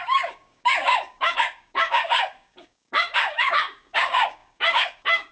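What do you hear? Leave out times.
Shiba Inus play-barking.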